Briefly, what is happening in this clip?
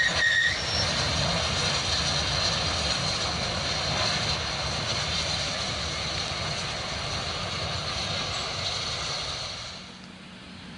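Steam-hauled vintage train running, a steady rumble and hiss of wheels on rail.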